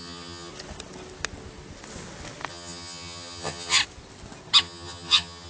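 An animal's short, sharp calls: three loud ones roughly two-thirds of a second apart in the middle, with a few fainter ones before them.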